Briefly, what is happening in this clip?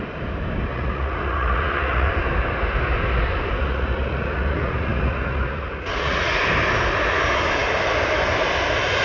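Jet airliner engines running, a steady rushing noise over a deep rumble.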